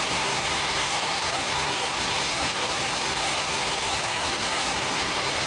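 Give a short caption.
Band sawmill running steadily: an even hiss with a low machine hum underneath, no change in pitch or level.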